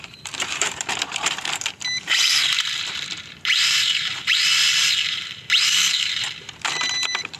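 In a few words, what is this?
drone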